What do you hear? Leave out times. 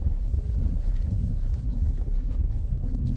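Steady low rumble of a car driving, heard from inside the cabin, with engine and tyre noise.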